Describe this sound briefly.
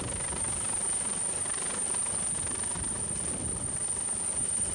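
AgustaWestland AW139 twin-turbine helicopter passing low and close overhead.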